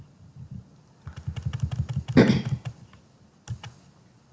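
Clicking and tapping at a computer keyboard and mouse: a quick run of soft clicks about a second in, one louder knock in the middle, and a couple more clicks a little later.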